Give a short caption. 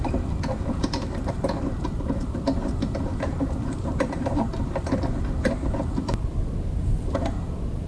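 A wrench tightening the rear brake caliper mounting bolts on a 2009 Yamaha FZ6R.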